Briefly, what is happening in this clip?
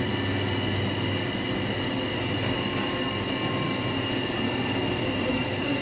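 Steady drone of bakery machinery, a low hum with a high whine held over it and no change in pitch.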